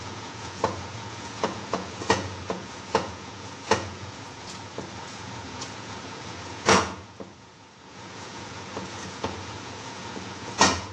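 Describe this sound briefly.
Wheat-flour dough being kneaded by hand in a steel bowl: irregular knocks and thuds as the dough is pressed and the bowl shifts.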